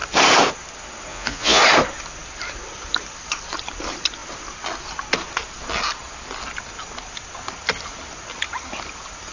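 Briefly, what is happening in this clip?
Hands digging and tearing through dry, rotten palm-trunk fibre: a constant light crackle and rustle, with about seven short, louder rasping rips spread through.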